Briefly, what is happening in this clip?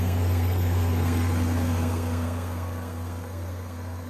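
John Deere 6068HF485 six-cylinder diesel in a 200 kW generator set running steadily at constant governed speed, with a deep even hum.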